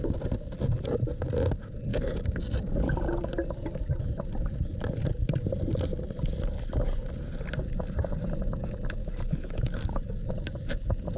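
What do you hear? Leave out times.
Underwater scuba-diving sounds heard through a camera housing.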